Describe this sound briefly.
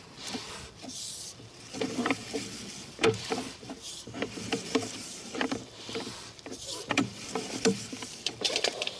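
Sewer inspection camera being pushed down a drain pipe: irregular clicks, knocks and scrapes as the push cable is fed and the camera head bumps along the pipe.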